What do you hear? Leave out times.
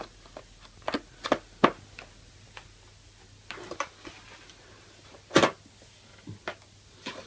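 Cardboard packaging of an iPad box being handled: irregular taps, knocks and scrapes of card boxes and inserts.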